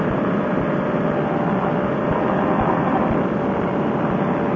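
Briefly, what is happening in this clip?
Fresh Breeze Monster paramotor engine and propeller running steadily at cruise power in flight, mixed with wind rush.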